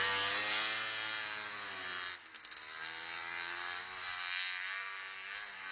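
Tuned Rotax 277 single-cylinder two-stroke engine of a 1968 Ockelbo 300 snowmobile, running at high revs as it passes close. Its pitch falls and it grows fainter as it pulls away, then the revs rise and fall in the distance. The sound drops out suddenly near the end.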